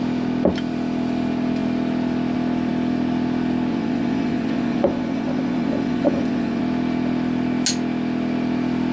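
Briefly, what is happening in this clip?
A steady machine hum with a low drone runs throughout. Over it come a dozen or so scattered sharp clicks and taps from a caulking gun being squeezed to lay sealant onto brass skin fittings.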